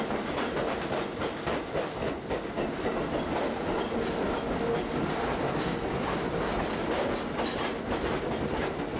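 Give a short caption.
A train of retired R42 subway cars rolling past on steel rails, with a steady rumble and the clickety-clack of wheels over rail joints.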